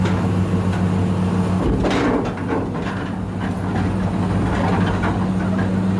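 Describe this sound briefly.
Excavator diesel engine running steadily, heard from inside the operator's cab as a low, even drone.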